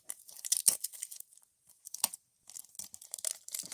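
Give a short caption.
Clear plastic shrink-wrap being torn and peeled off a DVD case, crackling and crinkling in fits and starts.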